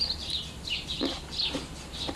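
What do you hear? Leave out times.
Small birds chirping in quick short calls all through, with a few soft clicks and taps from grapes being picked off the stem over a plate.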